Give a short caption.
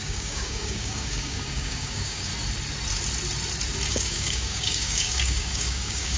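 Coconut-flour-coated crayfish deep-frying in hot oil.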